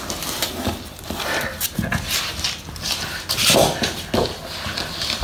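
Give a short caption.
An American Staffordshire Terrier puppy's claws clicking and scrabbling on a laminate floor as it tugs on a rope toy.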